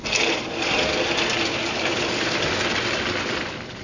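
Heavy curtain drawn shut along its ceiling track, the runners rattling steadily as it slides for about three seconds. It starts suddenly just after the beginning and fades away near the end.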